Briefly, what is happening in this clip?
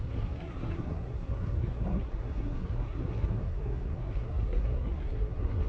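Wind buffeting the microphone of a moving bicycle, a steady low rumble that does not let up.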